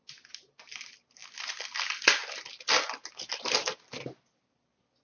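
Plastic wrapper of an Upper Deck hockey card pack crinkling as it is torn open by hand, a run of rustles over about four seconds.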